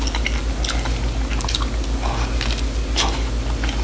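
A person chewing a mouthful of hot dog in a bun with the mouth closed: soft, irregular wet clicks and smacks a few times a second.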